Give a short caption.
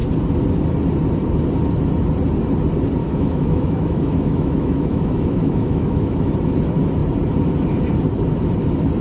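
Steady cabin drone of a jet airliner in cruise: engine and airflow noise heard from inside the cabin, with a faint steady whine over it.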